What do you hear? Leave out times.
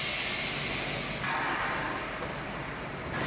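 Continuous fryer running with a steady low hum, broken by repeated bursts of hissing from hot oil frying sausage slices.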